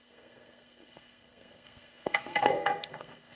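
Steel woodturning tools clinking and knocking as they are handled and set down: a quick cluster of small clicks with a brief metallic ring about two and a half seconds in. A faint steady hum runs underneath.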